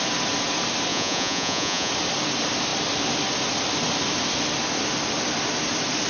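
Steady hissing noise with a faint hum under it, unchanging throughout.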